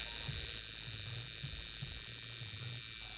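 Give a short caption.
Coil tattoo machine buzzing on a 6-volt supply, tuned as a liner.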